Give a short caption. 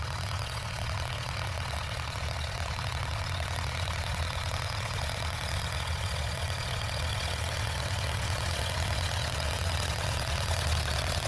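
Ford 3600 tractor's three-cylinder diesel engine running steadily under load while pulling a cultivator through the field.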